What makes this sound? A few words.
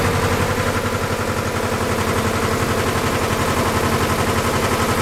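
boat engine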